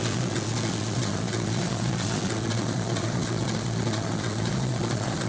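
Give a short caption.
Carter Day sizer tester running: a steady motor and aspirator-fan hum under a dense hiss and fine rattle of grain kernels passing through its rotating slotted drum.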